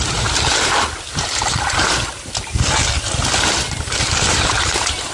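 Hands splashing and sloshing in shallow muddy water among water hyacinth, in irregular bursts.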